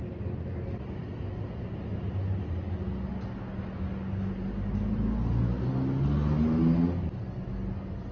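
A motor vehicle engine speeding up, its pitch rising steadily for about three seconds and growing louder before it drops away, over a steady low hum.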